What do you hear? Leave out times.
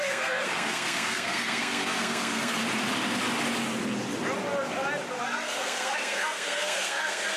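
A field of hobby stock race cars running and revving around a dirt oval, the engine sound rising and falling continuously as the pack goes through the turns.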